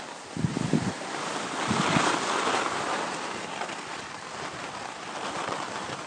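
Steady rushing hiss of skis sliding on groomed snow, mixed with wind on the microphone of a camera carried by a moving skier, swelling about one and a half seconds in and then easing.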